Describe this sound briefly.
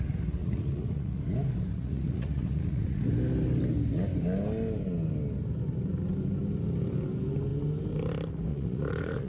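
Motorcycle engines running as a group of motorcycles rides slowly together, the rider's own sport bike close to the microphone.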